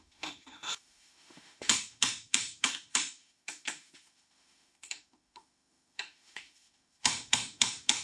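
Plastic-faced mallet tapping the handle of a wrench on a Bridgeport ram adapter's locking bolt to break it loose: a few ringing metal clinks as the wrench goes on, then two quick runs of five or six sharp taps, the second near the end.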